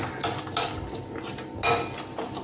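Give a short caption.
Fingers mixing a thick spice-paste marinade in a glass bowl, tapping and clinking against the glass at irregular moments.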